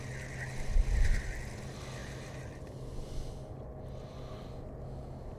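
Spinning reel being cranked to retrieve a hooked fish, its gears whirring with a rhythmic rise and fall about twice a second, stopping about two seconds in. A low thump about half a second in.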